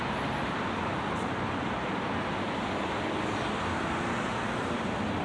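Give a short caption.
Steady road traffic noise from a busy multi-lane city road, cars and buses passing in a continuous wash of engine and tyre noise.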